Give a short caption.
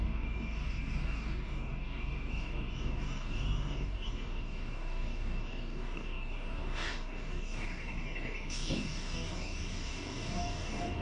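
Keifuku Electric Railroad (Randen) electric railcar running, heard from the cab.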